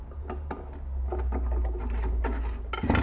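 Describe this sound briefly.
A Microjig MATCHFIT dovetail clamp being worked loose by hand.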